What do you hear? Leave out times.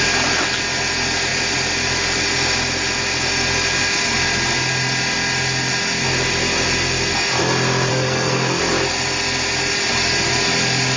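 CNC mini milling machine with a small end mill cutting aluminium: a steady spindle whine over a continuous cutting noise that changes as the cutter moves through the block.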